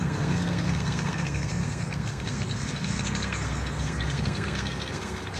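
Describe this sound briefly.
Swiftlet call sound played from the rooftop speaker of a swiftlet house: rapid, rhythmic, high twittering, joined by swiftlets circling the building, over a steady low hum.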